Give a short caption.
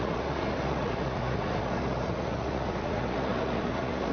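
Light aircraft's piston engine and propeller droning in the cockpit, its note shifting in pitch a few times.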